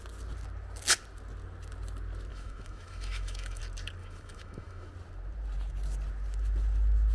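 Low rumble of wind buffeting the camera microphone, swelling near the end, with scattered light ticks and one sharp click about half a second in.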